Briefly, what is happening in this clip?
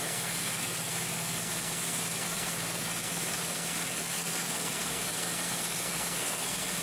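1925 Ford Model T four-cylinder side-valve engine idling steadily, running on a newly fitted ignition timer that replaced a badly worn one.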